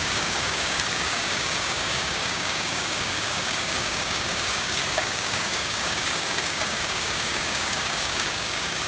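Hail and heavy rain pelting down on pavement, parked cars and a wooden deck: a steady dense hiss with a few scattered small ticks of stones striking.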